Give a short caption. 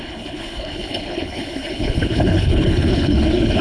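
Scuba diver's exhaled bubbles from the regulator, heard underwater.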